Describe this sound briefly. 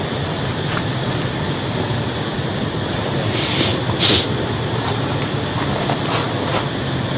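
Forest ambience with a steady high-pitched insect drone.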